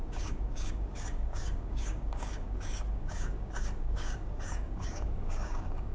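A screw-on macro lens element being unscrewed by hand from a clip-on wide-angle lens on a compact camera: the threads give a rhythmic rasping, about four short scrapes a second, as it is turned.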